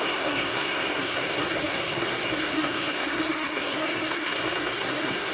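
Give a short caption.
Hand-held hair dryer running steadily, a blowing whoosh with a steady hum.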